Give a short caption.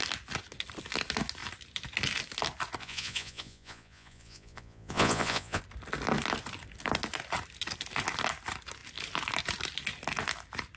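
Dried plaster-clay shell cracking and crumbling between fingers: dense runs of small sharp crackles.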